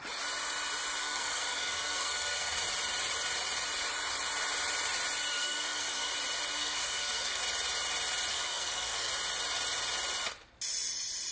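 Power drill with a brush attachment spinning against a copper pipe end of a heat exchanger, cleaning the metal before soldering: a steady whir for about ten seconds that stops suddenly. Then a gas torch hisses steadily as the joint is heated for soldering.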